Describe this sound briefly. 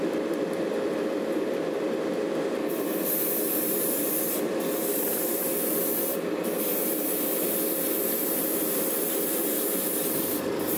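Paint being sprayed onto plastic model tank road wheels.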